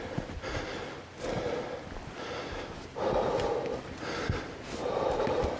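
A hiker's heavy breathing close to the microphone, a breath in or out about every second, with footsteps scuffing and clicking on a dirt trail.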